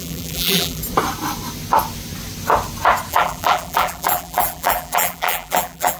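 Knife chopping fresh herbs on a board: a couple of single strokes, then a steady run of about three chops a second from a little under halfway in.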